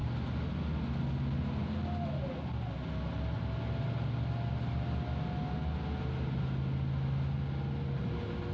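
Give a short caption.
Mercedes-Benz O405G articulated bus heard from inside the passenger cabin.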